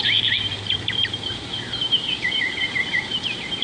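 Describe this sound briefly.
Wild birds calling.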